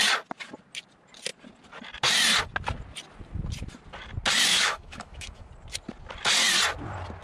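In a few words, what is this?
miter saw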